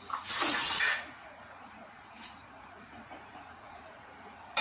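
Clatter of dishes and cutlery as a serving plate and spoon are handled by the stove: a loud clatter about half a second in, then two short, sharp clinks near the end.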